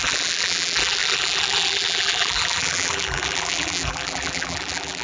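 Small electric drive motor and gearbox of a homemade six-wheel RC truck chassis running as it drives across concrete, a steady hissing whir with a faint whine that rises and falls, fading after about three seconds.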